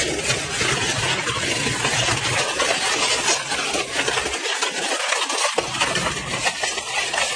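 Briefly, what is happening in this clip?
Industrial twin-shaft shredder grinding up a small cargo vehicle: continuous crunching, crackling and clattering of metal and plastic being torn between the rotors.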